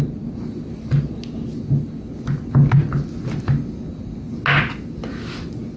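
Chef's knife cutting through a round of bammy (cassava flatbread) on a wooden cutting board: a string of soft taps and knocks as the blade presses through and meets the board, with one sharp, louder knock late on.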